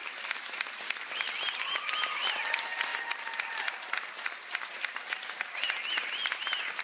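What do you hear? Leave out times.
Audience applauding in a hall, a dense steady clapping. A shrill warbling whistle from the crowd rises and falls over it in three spells.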